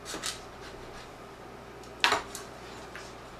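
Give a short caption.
Kitchen knife slicing through grilled chicken breast and knocking on a plastic cutting board, about five separate sharp taps spread out.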